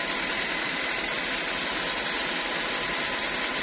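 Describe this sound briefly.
Band sawmill running without cutting, a steady machine noise with a faint high whine from the spinning blade and drive.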